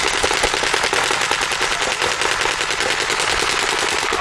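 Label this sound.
paintball marker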